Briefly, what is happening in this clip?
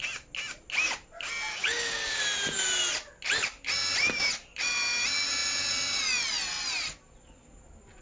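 INGCO 20V brushless cordless drill motor running in repeated bursts, its whine rising as it spins up and falling as it winds down.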